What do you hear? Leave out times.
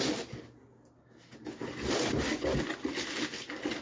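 Metal hand tools and sockets clinking, rattling and knocking irregularly.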